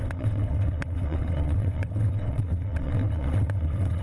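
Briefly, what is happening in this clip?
Bicycle riding on a concrete path, heard through a GoPro mounted on the seat post: a loud, steady low drone of road rumble and vibration, with frequent small knocks and rattles.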